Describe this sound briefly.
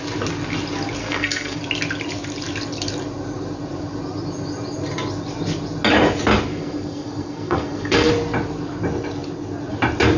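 Chicken broth poured from a pressure cooker into a pan of rice and spices, a trickle of liquid.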